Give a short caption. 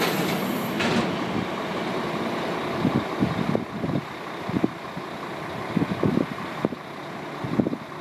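Train wheels moving over station track.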